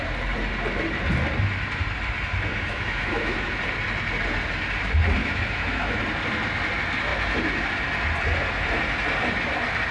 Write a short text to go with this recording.
Standing on the river bank watching the boats pass the sound they make underwater is inaudible. However, it is loud and often strident. This recording uses a hydrophone and normal microphones. The track starts above water and slowly crossfades below the surface. Water slopping against the pier is heard from both, albeit differently, but the sound of the boats only underwater. Coots call at the beginning.